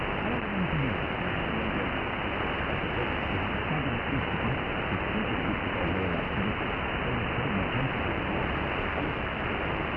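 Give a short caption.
Shortwave reception on 6160 kHz through an Airspy HF+ software-defined receiver in synchronous AM mode: a steady rush of static and hiss from a weak signal, with a faint voice barely showing through. The sound is muffled, with nothing above about 3 kHz, where the receiver's filter cuts it off.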